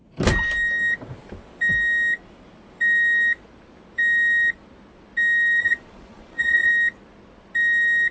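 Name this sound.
reverse beeper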